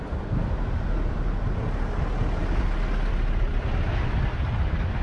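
A box truck driving slowly past close by, its engine and tyres making a steady rumble over street traffic noise.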